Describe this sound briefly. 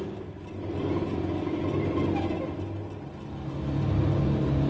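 Loud, low amplified drone from a hand-built sound-sculpture instrument, a bicycle wheel turned against a wooden stringed body.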